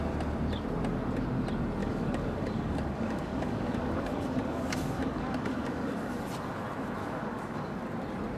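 Steady low rumble of a car and the city traffic around it, heard from inside the car's cabin, with faint scattered ticks and one sharp click about four and a half seconds in.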